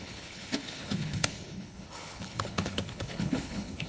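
Irregular light clicks and taps of a hand laminating roller being worked over wet resin-soaked fiberglass mat on a boat hull.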